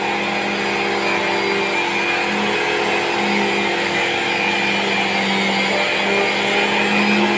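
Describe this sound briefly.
An electric power tool's motor running steadily with a high whine, its load rising and falling.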